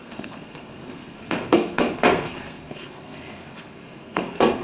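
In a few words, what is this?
punches on mitts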